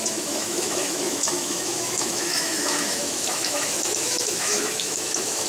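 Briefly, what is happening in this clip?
Imitation crab sticks shallow-frying in oil in a wok: a steady sizzle with frequent small pops, and now and then light clicks of a metal spatula and tongs turning the sticks.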